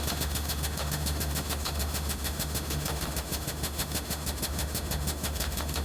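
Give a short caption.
Small model lamppost steam engine running on steam from a small test boiler.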